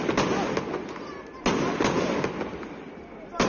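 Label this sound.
fireworks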